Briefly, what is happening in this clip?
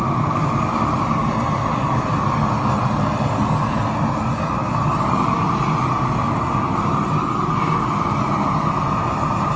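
Propane roofing torch burning steadily at full flame, a constant rushing noise, as it is swept over icy pavers to melt the ice.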